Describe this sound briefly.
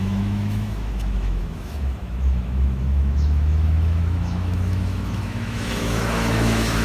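A motor vehicle's engine running nearby, its pitch rising and falling.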